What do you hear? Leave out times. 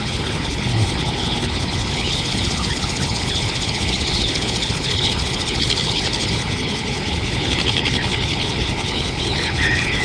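Outdoor wildlife ambience.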